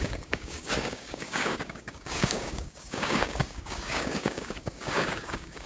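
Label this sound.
footsteps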